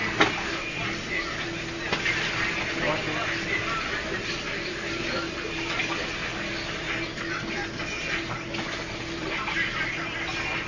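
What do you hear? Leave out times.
Flour-battered steaks sizzling and crackling in hot oil in a skillet, a steady frying sound.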